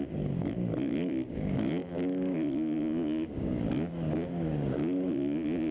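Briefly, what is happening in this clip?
Onboard sound of a Yamaha YZ450F four-stroke motocross bike ridden hard around a dirt track. The engine revs climb and drop again and again as the rider accelerates and backs off for the turns.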